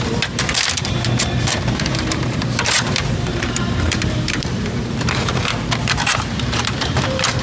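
Clicks and crackles of hard plastic being handled: a clear plastic egg tray is pulled from a stack and set into a plastic shopping basket. A low steady hum runs underneath.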